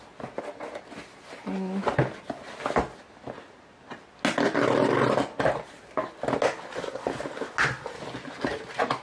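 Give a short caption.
Cardboard shipping box being opened by hand: scattered clicks and rustles of cardboard flaps and packing.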